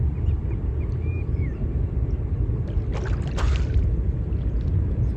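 Lake water splashing and sloshing around people wading neck-deep, with a louder splash a little past halfway, over a steady low rumble. A few faint bird chirps about a second in.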